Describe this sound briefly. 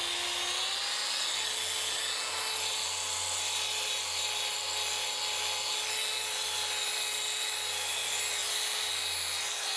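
Small-pad paint polisher running against a car panel's paint while it cuts with polishing compound.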